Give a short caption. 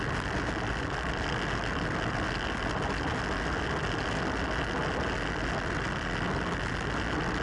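Steady rushing noise of wind and road on a camera mounted on a racing bicycle while riding.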